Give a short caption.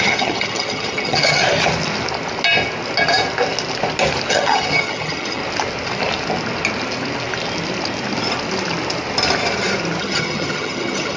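A steel spoon stirring prawn curry in a metal pot, clinking and scraping against the pot's sides at irregular moments.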